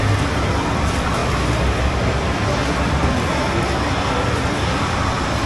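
Steady background din with a low rumble, like a busy city's traffic and ambience; no single sound stands out.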